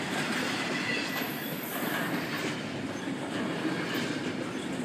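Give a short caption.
Long CSX intermodal freight train of double-stacked container well cars passing close by: a steady, loud rumble with the clickety-clack of wheels over rail joints.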